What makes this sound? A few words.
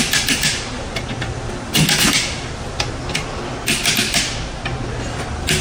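ratchet wrench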